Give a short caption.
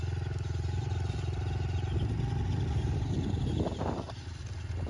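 A small motorcycle engine runs at a fairly steady speed, with a few short knocks here and there.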